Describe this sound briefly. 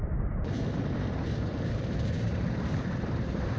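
Many dirt bike and ATV engines running and revving together in a large group ride, heard from one of the moving bikes.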